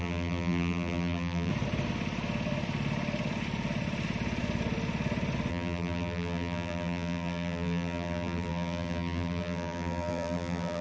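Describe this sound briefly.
Motorboat engine running steadily at a constant speed, a continuous low drone.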